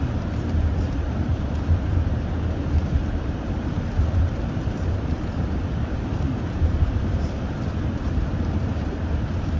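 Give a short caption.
Steady low rumble of a car driving on a wet road, heard from inside the cabin: engine and tyre noise from the rain-soaked surface.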